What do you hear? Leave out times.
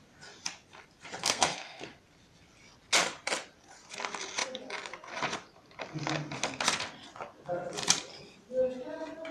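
Scissors snipping through paper, with the paper rustling and crackling as it is handled: an irregular run of sharp snips and rustles, several of them louder.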